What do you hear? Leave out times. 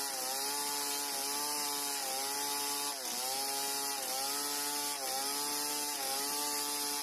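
Petrol two-stroke chainsaw ripping lengthwise through a large log, running under full throttle.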